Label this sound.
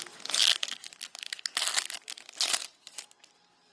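foil wrapper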